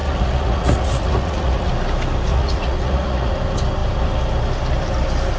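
Boat engine idling: a steady low rumble with a few faint ticks over it.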